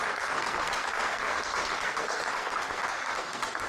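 Audience applauding at the close of a talk: many hands clapping at once, loud and steady.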